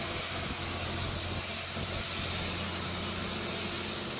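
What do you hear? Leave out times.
Tata Signa 5530.S tractor unit's diesel engine running under load as it pulls a loaded flatbed trailer past, a steady low drone over tyre noise.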